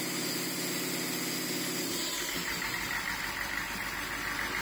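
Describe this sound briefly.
A 6.5 L turbo diesel V8 with a center-mount turbo, running on an engine stand and revved by hand: several short blips.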